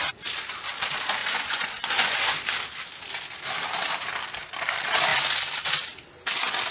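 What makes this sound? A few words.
plastic sheet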